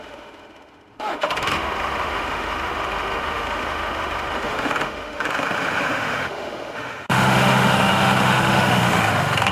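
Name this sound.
tractor engine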